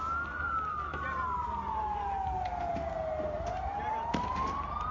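Police vehicle siren on a slow wail: rising for under a second, falling for about three seconds, then rising again. Several sharp cracks are scattered through it, the loudest about four seconds in.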